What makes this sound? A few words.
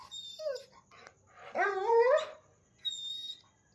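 dog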